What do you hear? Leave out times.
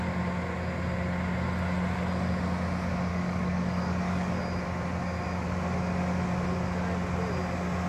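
Large lifting crane's diesel engine running at a steady pitch while hoisting a steel bridge girder, a low, even hum.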